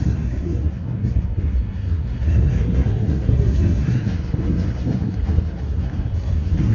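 Autorack freight cars rolling past close by: a steady low rumble of steel wheels on the rails.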